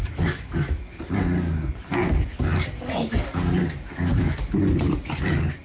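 Young border collie growling over and over in tug-of-war play while pulling on a rope toy, a string of low rumbling growls mixed with a few sharp clicks, dying down near the end.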